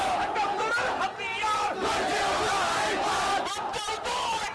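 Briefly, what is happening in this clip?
A crowd of marchers shouting slogans in chorus, many voices at once and loud throughout.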